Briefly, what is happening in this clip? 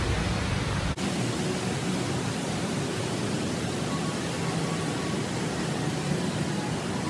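Steady rushing of falling water from the Rain Vortex indoor waterfall.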